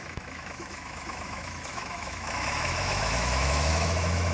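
Farm tractor engine running at low speed as the tractor pulls a loaded hay wagon past, growing louder about two and a half seconds in as it draws near.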